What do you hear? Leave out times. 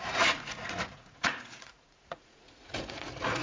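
Large kitchen knife cracking and crunching through a candy-loaded chocolate pizza on a baking tray. The topping of M&M's, Oreos and hardened caramel is too hard for a pizza roller. Irregular crunching strokes and sharp cracks.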